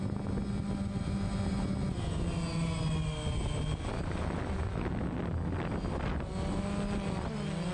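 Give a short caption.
DJI Phantom quadcopter's motors and propellers whirring close to the mic, a steady buzzing tone whose pitch wavers up and down as the drone climbs and adjusts its throttle.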